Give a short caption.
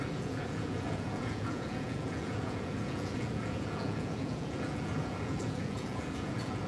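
Water running steadily into a darkroom sink's temperature-controlled water bath, with a few faint clicks.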